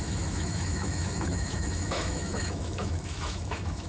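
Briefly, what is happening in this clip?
Water boiling in a stainless steel saucepan of samphire on a gas hob: a steady low rumble. Scattered clicks and taps of a metal utensil against the pan sit on top.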